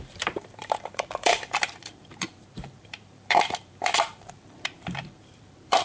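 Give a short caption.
Hard plastic toy parts being handled, giving scattered sharp clicks, taps and short scrapes, as a small screwdriver works the battery-cover screw on the base of a toy blender.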